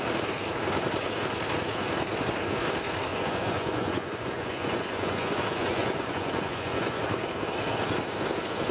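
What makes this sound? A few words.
diesel engine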